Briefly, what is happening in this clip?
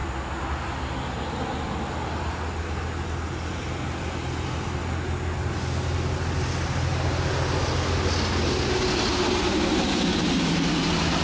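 A motor vehicle passing at a distance.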